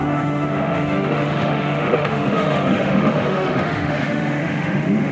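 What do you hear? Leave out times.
Racing jet skis running at speed across the water, their engine whine rising and falling as they pass.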